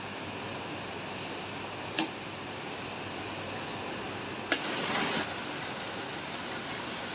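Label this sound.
workshop noise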